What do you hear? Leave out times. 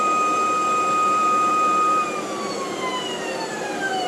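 Stepper motor on a scratch-built Arduino motion control camera rig, whining as it drives an axis.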